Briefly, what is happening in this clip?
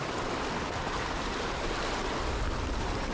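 Small sea waves surging and washing over rocks, a continuous hiss of surf.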